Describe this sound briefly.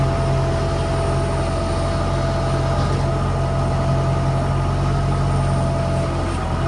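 Bobcat skid-steer loader's engine running steadily while it carries a log in on its forks and sets it down, with a thin steady whine above the engine note; the engine note shifts a few times as the machine works.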